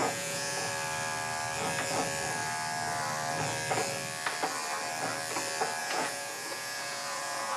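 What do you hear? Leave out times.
Electric dog-grooming clippers fitted with a guard comb, buzzing steadily as they are run through a dog's coat, with occasional small clicks.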